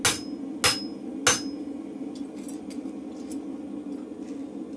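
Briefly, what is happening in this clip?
Hand hammer striking a steel drift, driving it through a hole in a red-hot mild steel bolster plate on the anvil.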